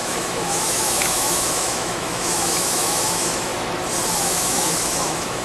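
Steady hiss and hum inside a stopped electric commuter train, with a faint tone that wavers up and down. This is the noise of the train's on-board ventilation and equipment running while it stands at the platform.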